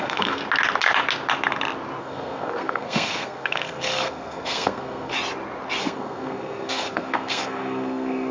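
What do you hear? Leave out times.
Sheet of cardboard being handled and pressed against a van's rear door frame as a paint mask, crinkling and scraping with sharp clicks.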